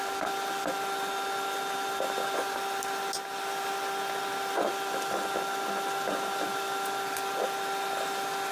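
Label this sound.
tool parts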